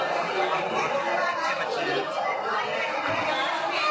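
Speech: people talking, with chatter around them in a room.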